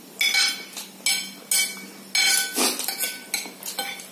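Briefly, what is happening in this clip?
Metal fork and spoon clinking and scraping against a ceramic plate while noodles are gathered up, a quick series of sharp, ringing clinks.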